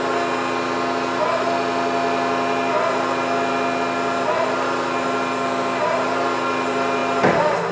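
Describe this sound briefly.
Crown RR5020-45 36-volt electric reach truck's hydraulic pump motor whining as the fork carriage reaches out and pulls back in, its pitch stepping up and down as the controls are worked.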